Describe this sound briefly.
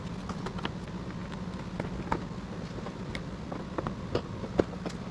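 Scattered clicks and snaps of plastic push-pin retainer clips being pried out of a pickup's radiator cover, over a steady low hum.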